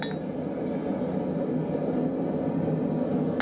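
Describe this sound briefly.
Hand hammer drawing out a half-inch square bar on an anvil.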